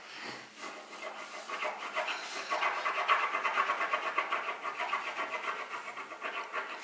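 Blue wax crayon scribbled rapidly back and forth on paper, a fast, even rasp of many strokes a second that builds up about half a second in and is loudest in the middle.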